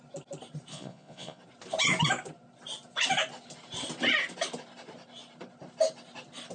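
A wet dog panting and whining during a towel-drying, with several short whining cries about a second apart, the loudest about two seconds in.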